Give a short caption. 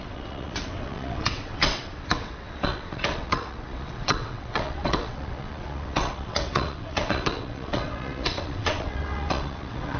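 Butcher's cleaver chopping beef on a round wooden log chopping block.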